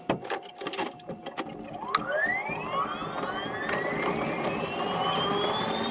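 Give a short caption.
Keihan electric train's traction motors whining up in pitch as it accelerates away from a stop, several rising tones together, sped up six-fold. Before that come a few sharp clicks and knocks.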